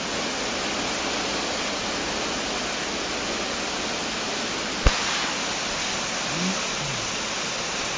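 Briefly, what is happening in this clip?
Heavy rain, with hail, pouring steadily on the metal roof and walls of a building, a dense even hiss.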